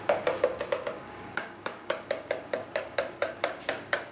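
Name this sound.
spoon scraping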